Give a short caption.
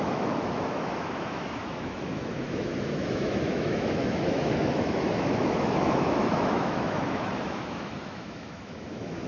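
Ocean surf washing in and ebbing in slow swells.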